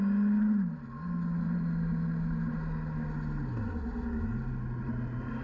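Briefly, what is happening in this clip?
Motorcycle engine heard from on board while riding, its pitch rising and falling with the throttle through a run of bends.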